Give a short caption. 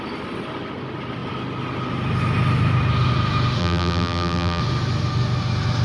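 CSX mixed freight train rolling past: a steady rumble of freight cars' wheels on the rails.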